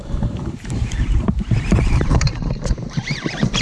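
Irregular close-up clicks and knocks from a baitcasting rod and reel being handled in a kayak, with a few short high squeaks about three seconds in.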